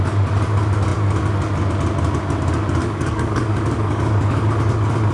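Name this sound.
snowmobile engine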